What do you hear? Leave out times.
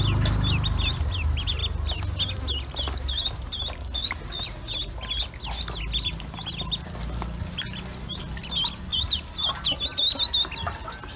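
A group of Pekin ducklings peeping.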